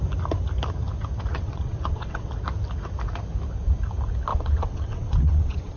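Small animal eating dry kibble from a stainless steel bowl: an irregular run of small crunches and clicks, over a steady low rumble.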